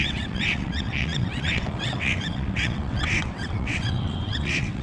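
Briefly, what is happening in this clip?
Ducks quacking.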